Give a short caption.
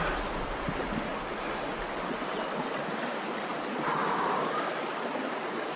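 Shallow river water running steadily over a riffle.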